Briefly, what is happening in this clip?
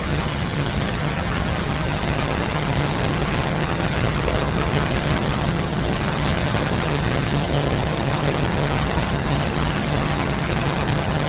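Rain-swollen forest creek rushing over small falls and torrents: a steady, even rush of water.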